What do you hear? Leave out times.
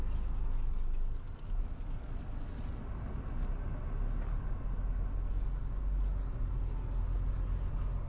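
Mahindra Thar's turbo-diesel engine running at low speed, heard from inside the cabin as it crawls over rough dirt, with a steady low rumble.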